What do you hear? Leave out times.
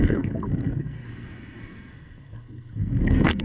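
Scuba diver breathing through a regulator underwater.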